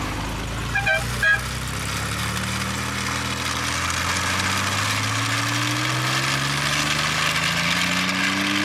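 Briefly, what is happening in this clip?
Ferrari Dino 246 GT's V6 engine running steadily.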